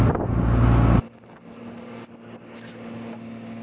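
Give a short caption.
Fishing boat underway.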